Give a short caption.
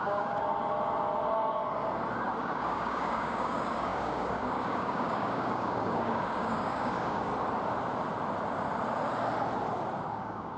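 Ambulance siren on a code 3 run.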